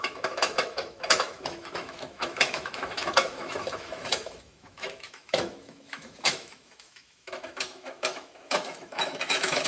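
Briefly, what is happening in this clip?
Steel wheel-clamp parking boot being cranked closed around a tractor tire: metal clicking and clanking in several spells of rapid clicks.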